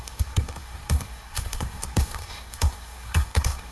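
Computer keyboard being typed on: irregular individual keystroke clicks, about two or three a second.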